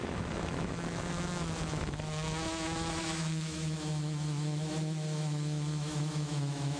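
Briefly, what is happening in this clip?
Multirotor drone's electric motors and propellers humming steadily, picked up by the drone's own camera microphone, with wind rushing over the microphone.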